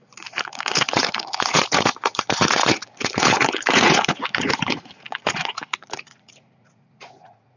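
A trading card pack's foil wrapper being torn open and crumpled by hand: dense crinkling that is loudest in the middle and thins out to a few scattered crinkles near the end.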